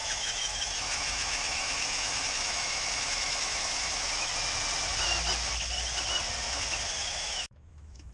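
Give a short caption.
Cordless drill spinning a flex hone (ball hone) in the glazed cylinder liners of an Isuzu 4BD2T diesel block, putting the cross-hatch back in the bores.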